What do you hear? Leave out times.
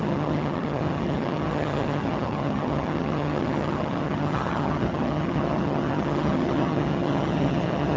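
Steady rushing roar of water gushing from a sheared fire hydrant, heard from a distance, with no distinct strikes or changes.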